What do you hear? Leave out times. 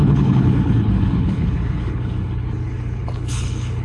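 A large engine runs steadily at idle.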